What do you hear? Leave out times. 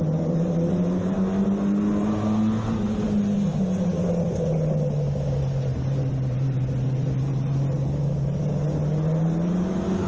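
Oval-racing stock car's engine heard on board, running hard lap after lap: the revs climb on the straights and drop back through the bends.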